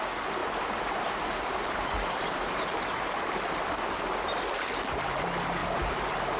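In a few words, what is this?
stream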